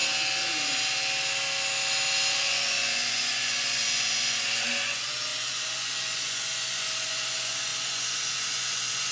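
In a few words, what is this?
angle grinder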